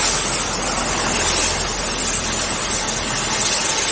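Welding on a metal tube frame: a steady, even hissing noise that runs without a break.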